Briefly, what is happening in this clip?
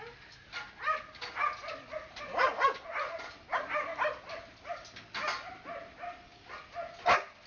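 Dogs barking rapidly and repeatedly.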